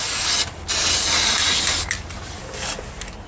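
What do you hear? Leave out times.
Aerosol can of battery protector and sealer spraying onto battery terminals.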